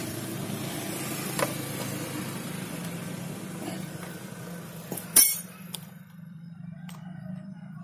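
Metal hand tools clinking against a motorcycle engine: a few light clicks early on and one sharp, ringing clink about five seconds in, over a steady low hum.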